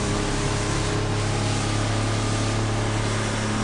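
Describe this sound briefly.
A boat's 250-horsepower outboard motor runs steadily at cruising speed with an even low drone. Rushing water and spray from the hull cutting through the sea run underneath it.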